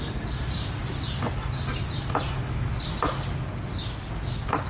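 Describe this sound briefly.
A cleaver chopping on a round wooden chopping board.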